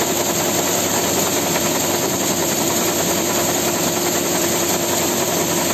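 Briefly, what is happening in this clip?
Combine harvester running steadily while its unloading auger pours threshed paddy into a trailer: a loud, unchanging machine noise with a constant droning hum through it.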